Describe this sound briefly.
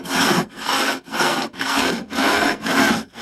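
Flange face of a vintage car horn's metal housing rubbed back and forth on sandpaper laid flat on a workbench. A short knock as it is set down.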